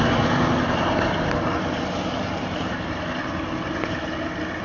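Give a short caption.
Three diesel freight locomotives running light approach and pass by.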